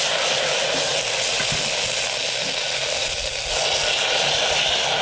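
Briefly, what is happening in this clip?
Food frying in a hot pan.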